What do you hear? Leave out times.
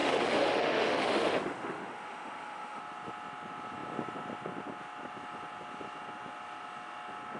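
NJ Transit ALP-46 electric locomotive and its Comet coaches rolling slowly into a station, with loud wheel and rail noise and high-pitched wheel squeal.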